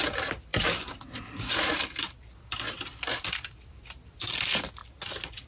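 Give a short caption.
Thin metal craft cutting dies clicking and clinking against one another as they are handled and sorted into piles, in irregular runs of short sharp clicks, with light rustling.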